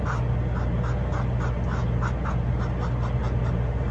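Small paintbrush stroking white paint onto a canvas, with short scratchy strokes about three times a second over a steady low hum.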